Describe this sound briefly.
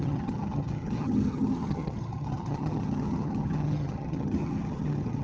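A motor vehicle engine running.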